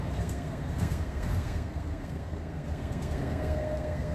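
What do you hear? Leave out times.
Scania L94UB city bus with a ZF Ecomat automatic gearbox, heard from inside the cabin.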